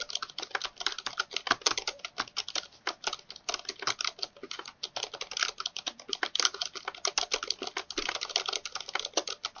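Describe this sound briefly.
Typing on a Thinkway Toche RGB mechanical keyboard with Cherry MX silent red switches and thick sound-absorbing foam.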